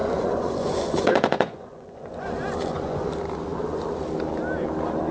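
A short burst of automatic gunfire about a second in: five shots in about a third of a second, over a steady low hum.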